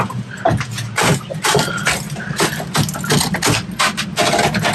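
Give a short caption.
A run of irregular knocks, clicks and clatter over a steady low hum.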